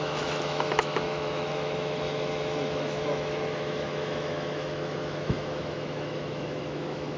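A small petrol engine running steadily at a constant speed, with a few light knocks about a second in.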